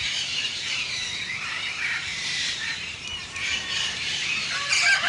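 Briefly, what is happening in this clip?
Parrots and other aviary birds calling: a steady chatter of chirps and squawks.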